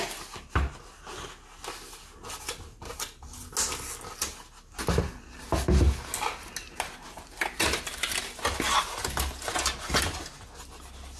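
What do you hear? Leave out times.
Cardboard box being opened by hand: scratching, tearing and flaps rubbing, with irregular knocks and taps.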